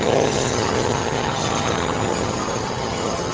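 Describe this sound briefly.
Small two-stroke petrol engine of a garden power tool running, its revs rising and falling.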